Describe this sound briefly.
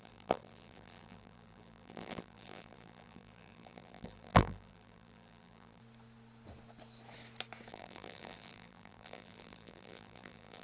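A shipping package being handled and opened by hand.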